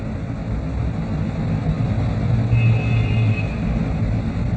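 Steady low rumble of distant traffic, with a low hum that swells for about a second around three seconds in.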